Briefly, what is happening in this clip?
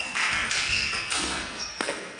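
Table tennis rallies: the ball clicking off the bats and bouncing on the table in quick strokes.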